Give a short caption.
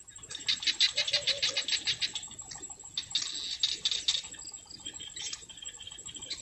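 Bittern chicks in the nest calling in bouts of fast, dry ticking chatter, a begging call as they reach up to the parent; faint, with a few short lower calls mixed in.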